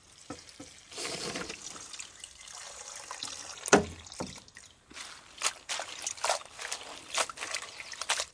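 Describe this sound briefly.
Liquid pouring and dripping amid a run of small sharp clicks and knocks.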